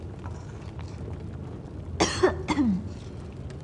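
A woman gives one short, awkward cough about two seconds in, a flustered reaction to being told she looks guilty.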